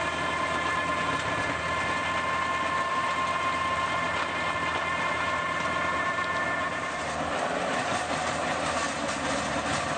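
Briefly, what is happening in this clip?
Valentini Skorpion forestry mulcher on a tracked ATV running under load, with a steady mechanical whine as it shreds brush and saplings.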